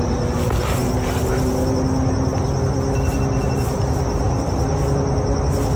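A single sharp smack about half a second in, a boxing-glove punch landing in sparring, over a steady low hum with faint insect chirping.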